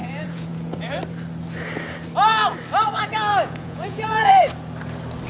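A vehicle engine running with a steady low hum, with people's voices calling out briefly in the middle.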